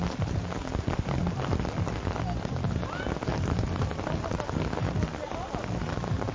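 Dense, steady crackling noise on the microphone with a low rumble underneath, like wind buffeting an outdoor camera microphone.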